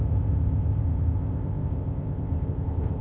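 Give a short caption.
Jeep Cherokee XJ driving, heard from inside the cabin: a steady engine drone over road noise.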